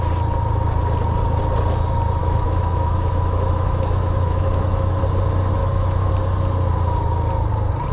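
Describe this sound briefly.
Motorcycle running steadily along the road, heard from the rider's seat as a constant low rumble of engine and wind with a steady whine.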